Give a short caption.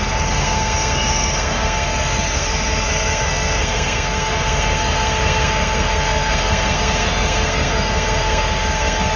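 EMD GP60 diesel locomotive pulling autorack cars slowly, its engine running with a rhythmic low beat under a thin, steady squeal.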